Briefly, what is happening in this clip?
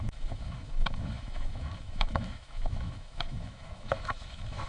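Wind buffeting the microphone in uneven low gusts, with scattered clicks and knocks.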